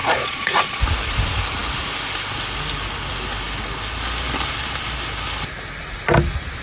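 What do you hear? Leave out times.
Chopped onion sizzling as it fries in hot fat in a large aluminium pan.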